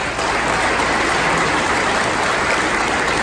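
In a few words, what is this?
applause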